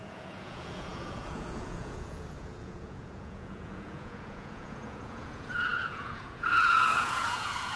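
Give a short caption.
A vehicle skidding with its tyres squealing.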